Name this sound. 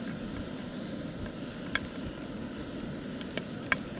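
can opener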